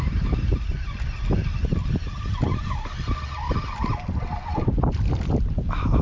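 Wind buffeting the microphone with a heavy rumble and gusty thumps, and a faint wavering squeal coming and going.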